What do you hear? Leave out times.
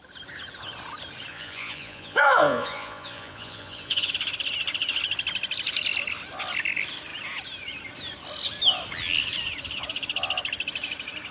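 Forest birds chirping and trilling continuously.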